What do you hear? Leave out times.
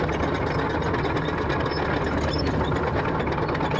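Excavator engine running steadily under load, with a dense, irregular run of metallic clicks and rattles from the machine working.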